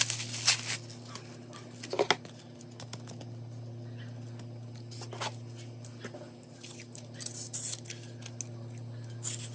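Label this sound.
bubble mailer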